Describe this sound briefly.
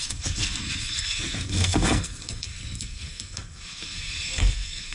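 Handling noise as gloved hands press a heated hard lip seal into a steel hydraulic cylinder gland: irregular rubbing and rustling with light taps and clicks.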